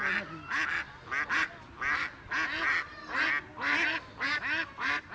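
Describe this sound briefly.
Domestic waterfowl calling.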